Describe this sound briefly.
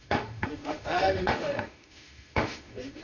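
Butcher's cleaver chopping goat meat on a wooden stump chopping block: about six sharp knocks at irregular intervals.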